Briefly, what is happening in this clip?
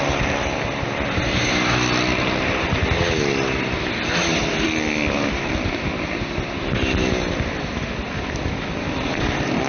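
Road traffic heard from a bicycle in the thick of it: small motorcycle and motorized tricycle engines running and revving close by, their pitch repeatedly rising and falling as they speed up, slow down and pass.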